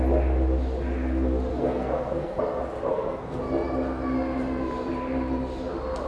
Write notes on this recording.
Didgeridoo player in pedestrian underpass